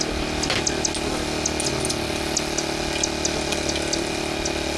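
Small metal clicks of hand tools on a model glow engine and its flywheel-holding plate, one sharp click the loudest, over a steady machine drone that fades near the end.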